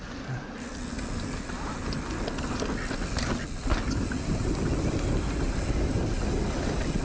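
Wind rushing over the microphone of a camera on a mountain bike descending a dirt fire road, mixed with the rolling noise of knobby tyres on dirt, building over the first couple of seconds as speed picks up. A few short clicks and rattles come from the bike about three to four seconds in.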